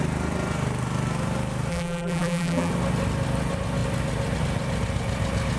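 John Deere 50 tractor's two-cylinder engine running steadily at parade speed, its exhaust beating in an even, fast rhythm.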